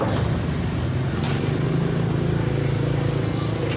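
Honda SH Mode scooter's small single-cylinder engine idling with a steady, low, even hum.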